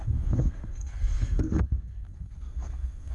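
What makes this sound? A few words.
wind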